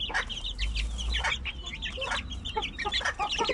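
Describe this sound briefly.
Fifty-day-old chicks peeping continuously in short high chirps as they feed, with the sharp clicks of beaks pecking grain in a metal trough. A hen clucks among them.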